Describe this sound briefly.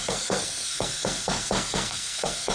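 Wooden pestle pounding whole spices (fennel seeds, cinnamon sticks, cloves) in a wooden mortar.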